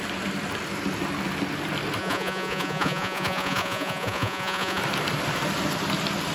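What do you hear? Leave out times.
00 gauge model trains running around the track: a steady whirr of the locomotive motors with a fine patter of wheels clicking over the rail joints.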